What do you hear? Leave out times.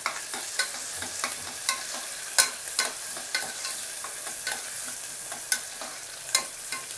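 Chopped onions and green chillies sizzling in hot oil in an aluminium pressure cooker while being stirred. A utensil scrapes and clicks against the metal pot.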